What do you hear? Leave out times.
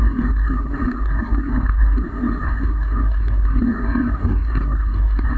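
Wind buffeting the microphone and tyre noise on asphalt from a handlebar-mounted camera on a moving bicycle: a steady, loud rumble with a wavering hum, broken by a few sharp clicks.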